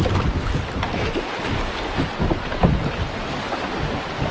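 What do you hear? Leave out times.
Shallow river water rushing over rocks in riffles around a kayak. Wind buffets the microphone in irregular low thumps.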